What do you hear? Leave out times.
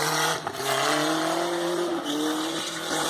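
Car engine revving up and down again and again during a burnout as its rear tyres spin and squeal on concrete.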